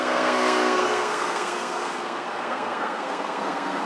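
Road traffic on a busy city street: a vehicle passes close, its engine hum and tyre noise swelling about half a second in and then fading, over a steady wash of traffic.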